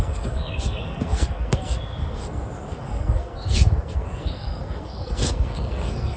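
Heavy canvas sheet rustling and crinkling as it is folded and rolled up by hand on the forest floor, with a few short sharp scuffs and knocks. Gusts of wind rumble on the microphone, and a couple of faint bird chirps come through.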